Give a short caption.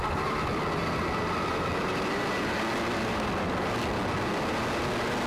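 Motocross bike engine running at close range while riding a dirt track, its revs rising and falling, under a loud rush of wind noise on the microphone.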